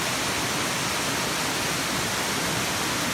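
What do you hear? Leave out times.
Steady rushing water: an even, unbroken hiss that stays at one level throughout.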